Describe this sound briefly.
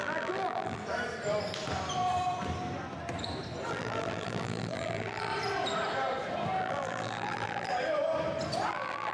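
Basketball being dribbled and bounced on a hardwood gym floor, with indistinct voices of players and onlookers calling out, all echoing in a large hall.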